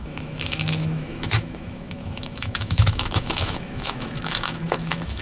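Scissors snipping into the cellophane shrink-wrap on a card box, a few sharp clicks with one loud one, then the plastic film crinkling and crackling as it is torn and peeled off from about two and a half seconds in.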